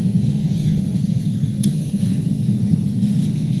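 A steady low rumble of background room noise in a pause between words, with a faint click a little under two seconds in.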